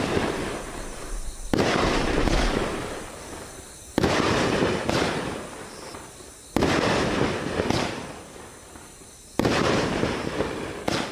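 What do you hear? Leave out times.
Consumer fireworks cake, the 'Wild Wild Willows' 10-shot willow cake, firing its shots one after another.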